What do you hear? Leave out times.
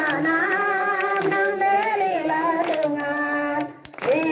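Congregation of adults and children singing a hymn together, with hands clapping along.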